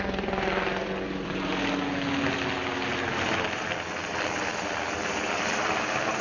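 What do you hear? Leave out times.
Sikorsky UH-60 Black Hawk helicopter flying past, its main rotor and twin GE T700 turboshaft engines running.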